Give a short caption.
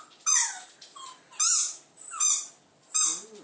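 Border terrier puppy howling: a couple of soft calls.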